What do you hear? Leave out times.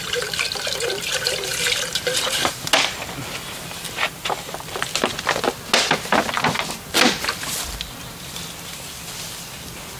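Liquid being poured and trickling into a pot over a campfire.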